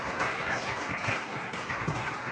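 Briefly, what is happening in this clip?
Audience applauding, many hands clapping together.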